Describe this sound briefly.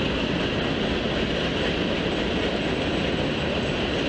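Freight train cars rolling past: a steady, even noise of steel wheels on rail, heard through a trackside webcam's microphone.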